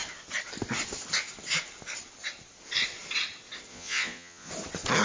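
Small dog growling in play as it mouths and paws at a hand, in a run of short rough bursts, with a louder growling outburst about five seconds in.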